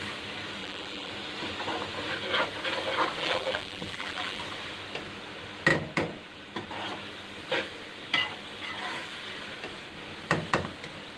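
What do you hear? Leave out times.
Metal spatula stirring and scraping chopped ridge gourd in a metal pot, with irregular clinks against the pan over the steady sizzle of the vegetables frying in oil and spices.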